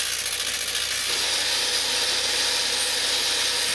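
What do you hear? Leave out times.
Excavator-mounted rock drill boring into a stone boulder, with a loud steady hiss of air flushing dust out of the hole.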